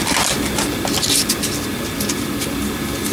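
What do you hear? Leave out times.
Foil wrapper of a hockey card pack being torn open and crinkled.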